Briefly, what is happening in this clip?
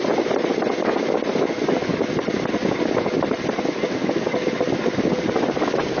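Homemade ceiling fan running.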